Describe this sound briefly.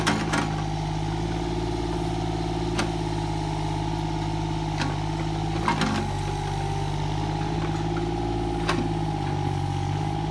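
An engine running steadily.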